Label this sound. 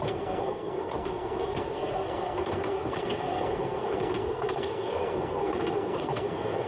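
steam train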